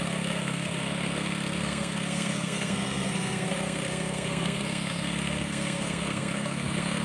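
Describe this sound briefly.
Small gasoline engine of a portable concrete vibrator running steadily at constant speed, driving the vibrator's flexible shaft during a concrete pour.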